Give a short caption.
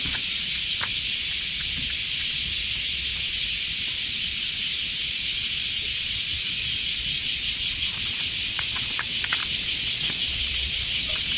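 A cat crunching dry kibble from a paper bowl right by the microphone, scattered crisp crunches, over a loud steady chorus of summer cicadas.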